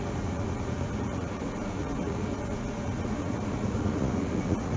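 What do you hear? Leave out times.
Ultrasonic cleaning tank running with a probe in the water.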